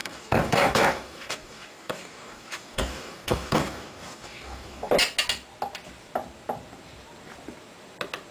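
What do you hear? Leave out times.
Wood-carving gouge cutting into a wooden board by hand.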